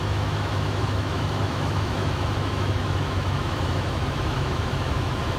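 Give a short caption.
Single-engine piston airplane's engine and propeller droning steadily, heard inside the cockpit, at low approach power on final with flaps down.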